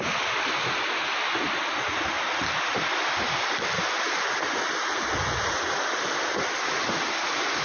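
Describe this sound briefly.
Steady rush of a fast, shallow river running over rocks.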